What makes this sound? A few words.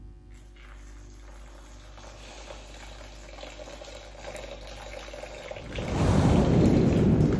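knife in bowl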